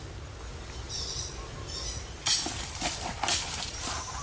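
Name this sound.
digging tool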